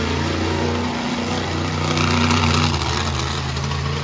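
Monster truck's engine running hard and revving up and down as the truck drives across the dirt arena, dipping briefly about a second in and loudest a little past the middle.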